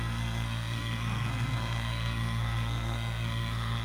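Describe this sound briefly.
CPS VPC2SU 115-volt HVAC vacuum pump running with a steady, even hum while it pulls a deep vacuum, down around 800 microns, through the closed-off gauge manifold and hoses.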